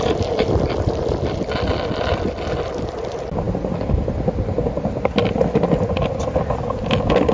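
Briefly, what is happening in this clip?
Longboard wheels rolling on asphalt, a steady rolling hum.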